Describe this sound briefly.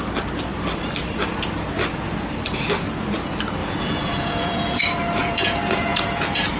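Close-miked eating sounds: a person chewing a mouthful of noodles.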